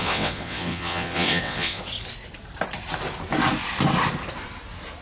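Metal hand tools, steel carving chisels and a steel rule, clinking and knocking as they are handled on the bench: a few separate clinks, the loudest about a second in.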